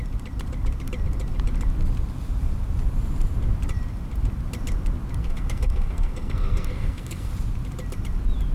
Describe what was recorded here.
Pinging flagpole ... St Bartholowmews church yard ... Newbiggin ... open lavaliers clipped to sandwich box ... background noise from blustery wind ... voices ...